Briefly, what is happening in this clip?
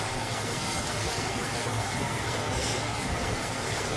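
Rice frying in a wok as it is stirred with a wooden spatula, with a steady low hum and hiss underneath and a few faint clicks of the spatula.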